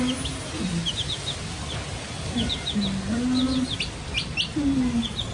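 Young chicks peeping: short high chirps, singly and in quick runs of two or three, scattered through, with a few lower drawn-out tones underneath.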